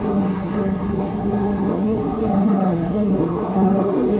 Soundscapes > Urban
Church bells ringing from a small church in a village. Sounds of people and some traffic can be heard. Birds are chirping and ravens are cawing. An idyllic lazy Sunday in the village.